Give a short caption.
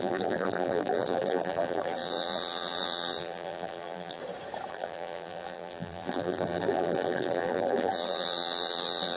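Scuba diver breathing through a regulator underwater.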